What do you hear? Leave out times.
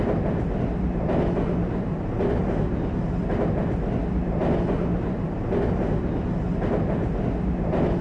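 JR West 225 series train running over a steel railway bridge.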